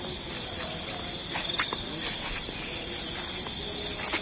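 Steady insect chorus: a continuous high, shrill trilling at two pitches that does not let up.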